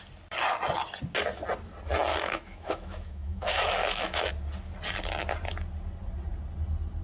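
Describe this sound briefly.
Crumpled packing paper crinkling and rustling in irregular bursts as it is handled and pulled out of a new sneaker.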